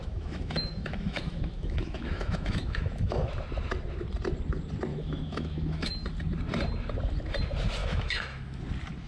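Scattered, irregular knocks and clinks, a few of them leaving a short high metallic ring, over a steady low rumble.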